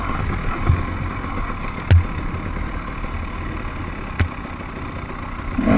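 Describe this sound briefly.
Dirt bike engine running at low, steady revs along a woods single-track, with a few louder surges and sharp knocks as the bike goes over bumps.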